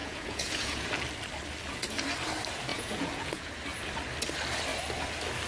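Duck meat and taro frying in a large metal pot, sizzling steadily, while a metal spatula stirs it, scraping and clinking sharply against the pot about five times.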